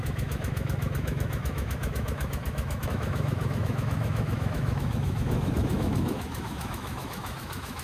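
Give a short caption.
Diesel engine of a three-wheeled công nông farm truck running on the move, a fast, steady chugging pulse.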